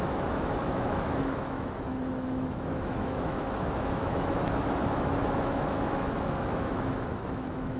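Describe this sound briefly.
Parkzone P-51 RC plane in flight, heard from its wing tip: heavy wind rush over the microphone with the electric motor and propeller humming steadily underneath. The pitch shifts up and down a little with throttle.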